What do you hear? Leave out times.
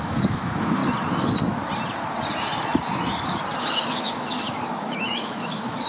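Birds chirping and twittering over open outdoor ambience.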